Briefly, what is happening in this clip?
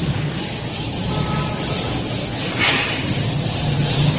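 Board duster wiping a chalkboard in repeated back-and-forth strokes, a dry scrubbing hiss.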